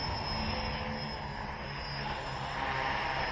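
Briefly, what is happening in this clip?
The electric motors and propellers of a small three-rotor tricopter whining in flight, with the level and pitch rising and falling as the throttle changes.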